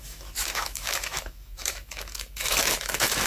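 Clear plastic bag crinkling as it is handled: a few faint crackles at first, growing louder and denser near the end.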